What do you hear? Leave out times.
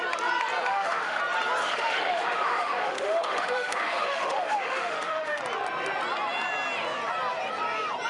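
Grandstand crowd cheering and shouting runners on during a sprint relay race, many voices yelling at once.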